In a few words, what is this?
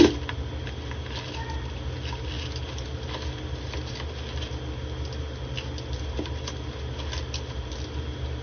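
rat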